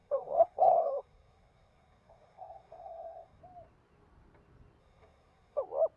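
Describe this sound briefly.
Spotted dove cooing repeatedly.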